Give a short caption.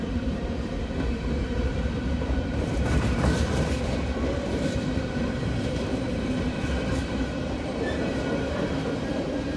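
CSX coal train's hopper cars rolling past, a steady rumble and clatter of wheels on rail.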